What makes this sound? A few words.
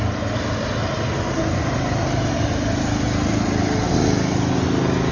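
engine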